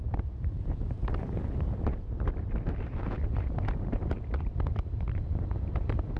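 Heavy wind buffeting on a GoPro Hero4's microphone while riding a motorcycle: a constant low rumble broken by frequent crackling pops.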